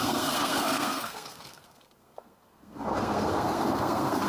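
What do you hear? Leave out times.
Car's wheels spinning in loose beach pebbles.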